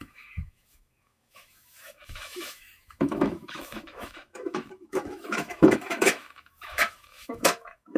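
Irregular rustling, scuffing and light knocks of a person moving about on a carpet and handling a small box, starting about three seconds in.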